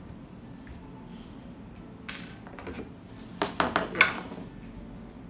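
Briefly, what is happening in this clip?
A small plastic Hatchimals Glamfetti toy egg handled and pried open by hand, giving a few sharp plastic clicks and clatters.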